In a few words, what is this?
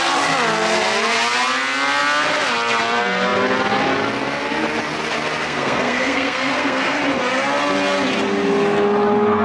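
race car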